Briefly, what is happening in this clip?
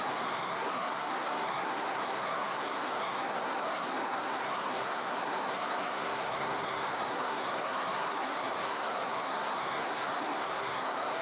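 Very heavy rain pouring steadily, a dense even hiss.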